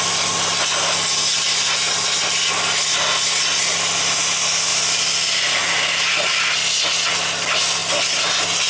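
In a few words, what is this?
aerosol spray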